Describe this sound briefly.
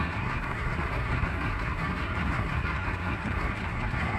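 30 hp outboard motor running steadily.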